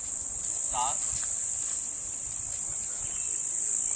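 Steady high-pitched drone of insects buzzing outdoors, with no break.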